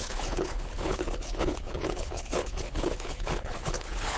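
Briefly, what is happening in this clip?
Finely crushed ice crunching as it is chewed close to the microphone, a quick, unbroken run of crisp crunches, with a metal spoon scraping through ice in a bowl.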